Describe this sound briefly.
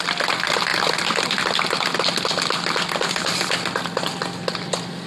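Scattered hand clapping from a small audience.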